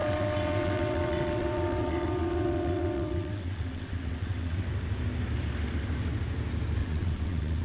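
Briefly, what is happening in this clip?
A pair of GE C30-7 diesel locomotives labour up a grade with a heavy iron ore train, their engines giving a low steady drone.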